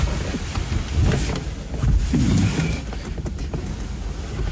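Bumps and rustling of a person shifting about inside a car's cabin, with a heavy thump about two seconds in and a smaller one about a second earlier.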